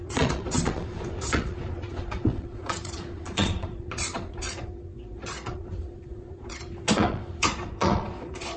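Ratchet with a 13 mm socket clicking in short, irregular strokes, singly and in quick pairs, as the ramp's loose mounting bolts are tightened down.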